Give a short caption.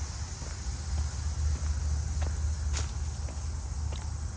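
Steady high-pitched insect chorus from the cornfield, with a few footsteps on a dirt path and a low rumble underneath.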